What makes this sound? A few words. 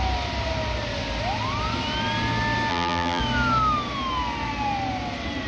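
fire truck siren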